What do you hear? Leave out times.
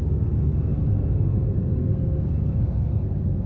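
Cabin noise inside an Airbus A320 airliner as it departs: a loud, steady rumble of the jet engines and airflow.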